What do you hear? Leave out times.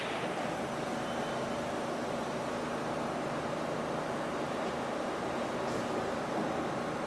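New York City subway train standing at a terminal platform, with a steady machinery hum.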